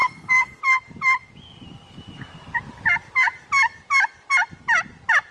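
Wild turkey yelping: a run of five yelps about three a second, a short pause, then about eight more, the last few dropping lower in pitch. This is the hen yelping used to call in a tom.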